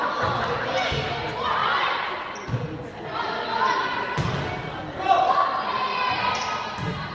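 Volleyball rally in a gymnasium: several separate thumps of the ball being struck and hitting the hardwood floor, echoing in the hall, over a steady layer of players' and spectators' voices.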